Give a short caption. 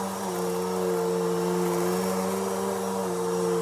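Dirt Devil upright vacuum cleaner running, with a steady motor hum whose pitch shifts as it is pushed over shredded paper on carpet.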